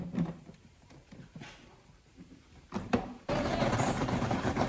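Plastic knocks as the pusher is set into the feed chute of a Breville Sous Chef 16 Peel & Dice food processor. About three and a half seconds in, the motor starts suddenly and runs loudly, with potato chunks tumbling in the bowl during peeling.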